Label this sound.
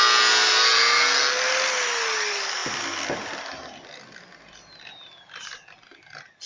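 angle grinder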